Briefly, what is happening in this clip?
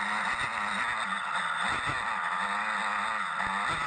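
Off-road motorcycle engine running hard, its pitch rising and falling continuously with the throttle as the bike is ridden along a wooded race trail, heard on board the bike.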